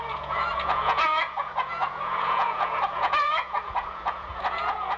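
A flock of Ohio Buckeye hens clucking and squawking, many short calls overlapping one another.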